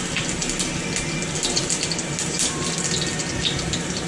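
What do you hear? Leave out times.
Sesame oil sizzling in a frying pan around ginger, scallion and dried spices: a steady hiss with frequent sharp crackles and pops.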